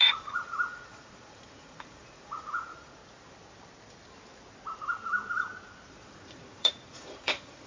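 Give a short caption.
Chickens calling, clucking with a crow or two, amid short repeated bird calls. A few sharp clicks cut through.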